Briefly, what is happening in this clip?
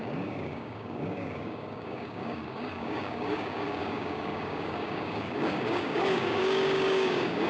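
Speedway superstock's V8 engine heard from inside the cockpit.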